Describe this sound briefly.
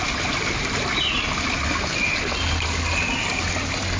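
Water trickling steadily, with a few short bird chirps now and then.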